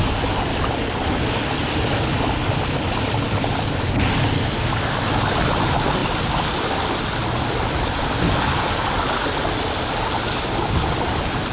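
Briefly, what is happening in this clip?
Mountain bike tyres ploughing through floodwater: a continuous rush and splash of spray from the front wheel, with wind noise on the microphone.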